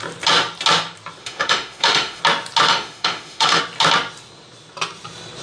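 Hand patting thalipeeth dough flat onto an oiled tawa: about ten sharp pats, two or three a second, which stop about three and a half seconds in.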